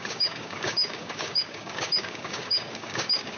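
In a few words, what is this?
stationary engine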